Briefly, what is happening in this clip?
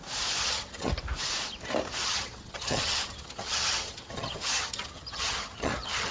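Stiff-bristled push broom sweeping a dry, dusty dirt yard.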